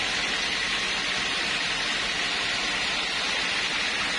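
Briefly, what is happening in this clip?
Band sawmill running steadily, its motor and band blade giving a constant high-pitched whine over hiss.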